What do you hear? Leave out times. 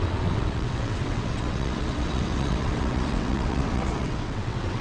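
A steady low mechanical hum with a fine, rapid flutter.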